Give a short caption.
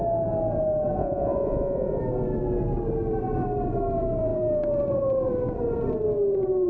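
GEC Alsthom GTO VVVF inverter and traction motors of a Seoul Metro 8000-series train, several whining tones falling steadily in pitch together as the train slows under braking, over the low rumble of the running train.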